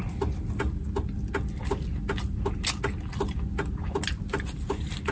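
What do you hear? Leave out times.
Close-up eating sounds: a man chewing and gnawing braised chicken (shaoji) off the bone, a run of small irregular clicks and smacks over a low steady hum.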